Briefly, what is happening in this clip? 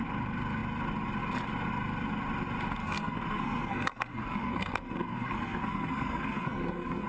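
Mini swamp buggy's engine running steadily under way as the buggy drives through shallow swamp water, the tyres churning through the water.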